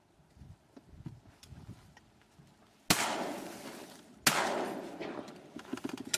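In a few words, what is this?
shotgun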